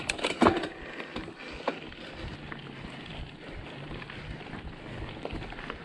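Mountain bike rolling over a gravel dirt road: tyres on loose stones and the bike rattling over bumps, with a burst of loud clattering knocks about half a second in and a few single knocks later.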